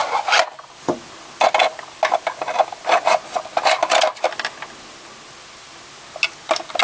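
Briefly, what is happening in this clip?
Plastic toy-blaster and stock parts handled and fitted together by hand: scattered clicks, knocks and scraping rubs in short groups.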